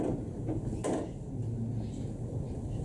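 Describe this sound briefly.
Boccette billiard balls thrown by hand across the table.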